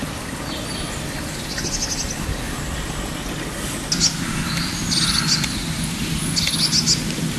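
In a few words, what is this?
bird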